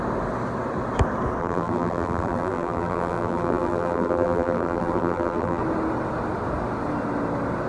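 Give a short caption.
Inside a Tide light rail car (Siemens S70) running between stations: a steady rumble of wheels on rail.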